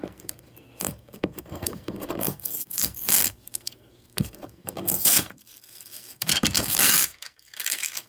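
Packaging being torn and peeled off a new plastic trash can close to the microphone: irregular crackling and scraping in short bursts, the longest lasting nearly a second about six and a half seconds in.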